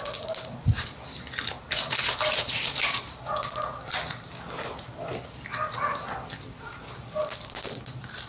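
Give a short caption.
Hand-kneaded slime being squeezed, stretched and pressed, giving a stream of sticky, irregular crackling and popping clicks.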